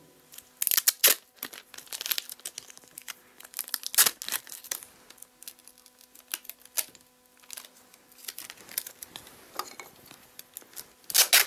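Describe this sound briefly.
Scattered clicks, knocks and handling noise as a wooden hand-screw clamp is worked loose and handled.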